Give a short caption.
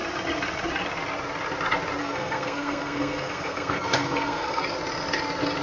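Motor-driven meat grinder running with a steady hum while crushing hard pink plastic toys, with frequent sharp cracks and snaps of plastic breaking in the auger and cutting plate.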